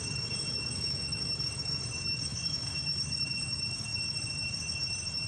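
Insects droning steadily outdoors as one high, even whine, over a constant low rumble.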